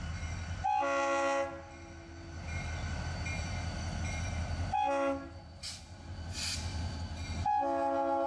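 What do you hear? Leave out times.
A Florida East Coast diesel locomotive sounds its horn for a grade crossing in four blasts: long, long, short, long. Meanwhile the crossing bell rings steadily, and the rumble of the approaching diesel engine grows.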